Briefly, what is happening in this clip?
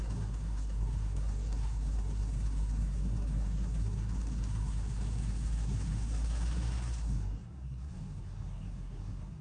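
1975 AM General DJ5-D postal Jeep engine running under load while reversing uphill.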